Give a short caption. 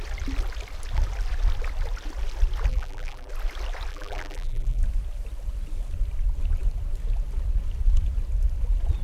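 Wind buffeting the microphone: a low rumble that rises and falls in gusts.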